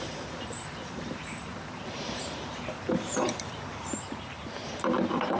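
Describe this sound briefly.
Irregular small metal clicks and knocks as a nail pushed through the hole of an endpin jack's nut is turned to tighten the nut down on an acoustic guitar.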